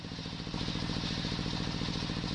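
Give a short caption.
Stationary engine runs steadily, driving a belt-driven circular saw bench.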